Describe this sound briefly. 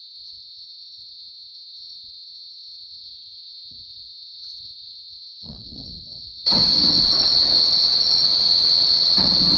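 Night insects trilling, one steady high-pitched drone.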